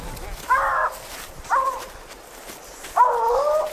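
Hunting hounds baying on a mountain lion's trail: three calls, about one, two and three and a half seconds in, the last the longest.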